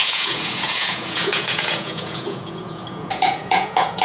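Tortilla chips crackling as they are crushed by hand over a glass bowl, then about five quick clinks of a metal spoon against the glass bowl.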